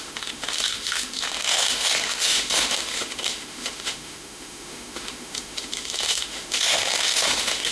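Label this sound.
card pack wrapper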